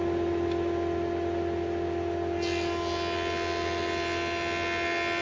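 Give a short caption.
De Vries Arnhem industrial thickness planer starting up after a blade change.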